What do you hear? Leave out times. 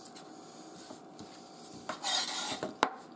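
Chef's knife slicing an onion on a plastic cutting board.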